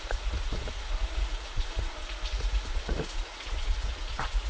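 Handling noise from a hand or cloth rubbing over the camera and its microphone while grease is wiped off the lens: a loud, irregular low rumble with crackling that starts abruptly.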